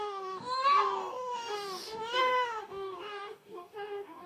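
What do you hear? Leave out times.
Twin infants crying in their car seats.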